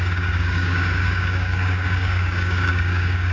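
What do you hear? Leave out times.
Arctic Cat snowmobile running at a steady cruising speed, heard from on board: a loud, steady low engine drone with a constant higher whine over it.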